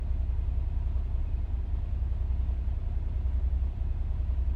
motor bike start up and run ... lavalier mics ... 700cc parallel twin ... 270 degrees firing order ...
Helperthorpe, Malton, UK